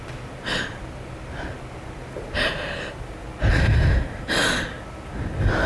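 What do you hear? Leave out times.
A woman's audible breathing close to a headset microphone.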